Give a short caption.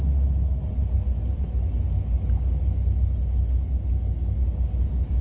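Steady, loud low rumble of street noise around a crowd walking on a road, heavy in the bass.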